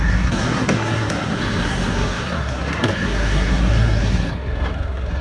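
Mitsubishi Pajero Sport's engine running at low, steady revs as the SUV crawls over a steep grassy slope, turning quieter about four and a half seconds in.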